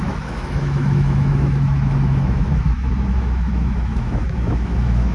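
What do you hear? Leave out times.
2014 BMW M4 Convertible's twin-turbo inline-six running on the road, heard from the driver's seat with the top down.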